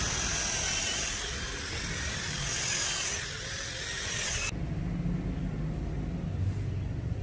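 Cordless drill spinning a foam polishing pad on a backing plate against a helmet's painted shell, its motor whining steadily, then stopping suddenly about four and a half seconds in.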